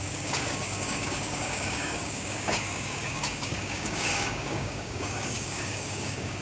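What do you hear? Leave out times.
Automatic LED die bonder running: a steady machine hum and hiss with occasional sharp clicks from its moving mechanisms.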